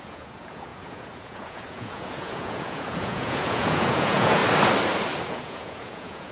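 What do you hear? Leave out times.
Ocean waves washing, with wind.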